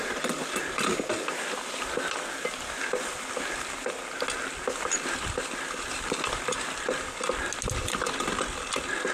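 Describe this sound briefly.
Mountain bike ridden over a bumpy grass track: irregular clicks and rattles from the bike's chain and parts, over a steady rustle of the tyres through the grass.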